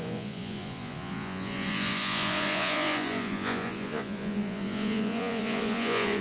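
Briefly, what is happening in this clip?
Autocross cars racing on a dirt track, their engines repeatedly revving up and dropping back as they accelerate and brake around the circuit.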